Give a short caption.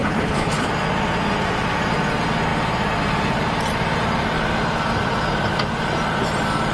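Wood-Mizer LT35 sawmill's Kohler engine running steadily at a constant speed, just after being started with the key.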